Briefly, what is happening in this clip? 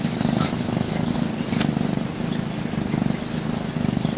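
Domestic cat purring faintly and steadily while being stroked on the chin and head, with a few faint scratchy clicks.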